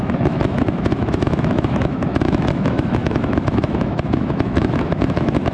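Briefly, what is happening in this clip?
Aerial fireworks display: a dense, continuous run of bangs and crackles over a heavy low rumble, with no break.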